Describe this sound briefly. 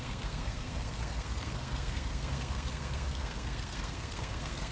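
Steady splash and patter of water falling from a small fountain jet into a shallow pond, with a low rumble underneath.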